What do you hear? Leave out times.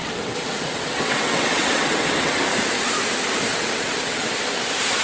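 Ocean surf breaking on a sandy beach.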